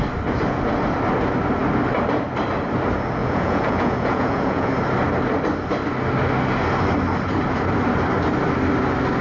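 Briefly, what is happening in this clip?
Running sound inside the motor car of a chopper-controlled JR West 201 series electric train: wheels clack over rail joints beneath a steady hum of drive tones.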